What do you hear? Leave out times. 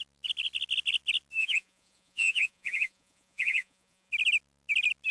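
Small songbirds chirping: quick runs of high tweets in bursts.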